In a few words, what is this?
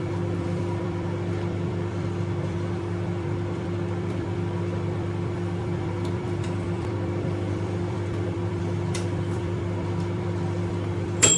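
microwave oven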